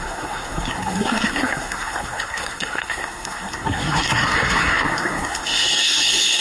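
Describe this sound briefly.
Scuba regulator breathing underwater: about four breath cycles, each a burst of exhaled bubbles gurgling past the mouthpiece and a short hiss of air on the inhale.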